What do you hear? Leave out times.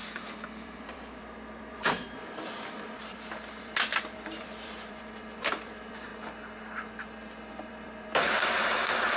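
Paper being handled and clicked into a Panasonic KX-P1080i 9-pin dot matrix printer, a run of sharp clicks and rattles.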